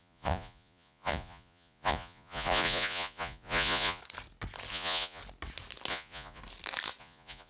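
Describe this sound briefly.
Glossy clear-glue slime being squeezed, pressed and stretched by hand, giving dense, irregular sticky crackles, pops and squelches.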